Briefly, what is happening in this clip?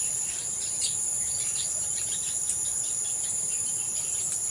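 A steady, high-pitched chorus of insects holding two constant tones, with faint scattered clicks and rustles.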